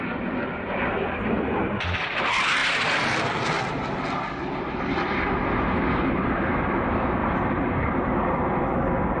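Military jet aircraft engines heard as a steady rumble, with a louder, sharper rush from about two to three and a half seconds in as a jet passes closer, then a steady rumble again.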